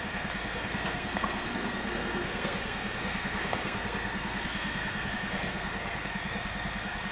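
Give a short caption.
A steady mechanical hum with a fast, even low pulse, like an engine or motor running.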